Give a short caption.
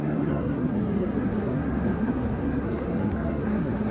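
TYM T474 compact tractor's diesel engine running steadily under load while the tractor works through brush with a front-loader grapple rake.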